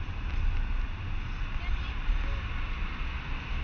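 Steady low rumble of street traffic, with faint voices in the background.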